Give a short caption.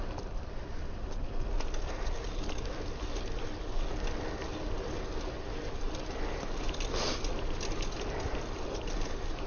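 Wind buffeting a GoPro's microphone while riding a bicycle, a steady rumble mixed with road and tyre noise.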